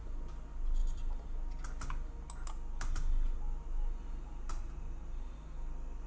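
Scattered clicks of a computer keyboard and mouse being operated, about eight sharp clicks spread irregularly, over a steady low hum.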